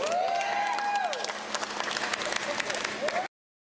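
Theatre audience clapping and cheering, with long shouted whoops rising and falling over the applause. The sound cuts off suddenly about three and a half seconds in.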